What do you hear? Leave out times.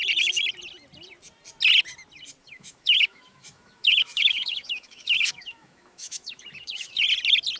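A group of budgerigars chirping and chattering: short, bright calls in quick irregular runs with brief pauses between.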